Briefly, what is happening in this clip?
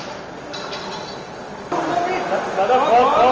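Low background noise with a few faint clicks and clinks.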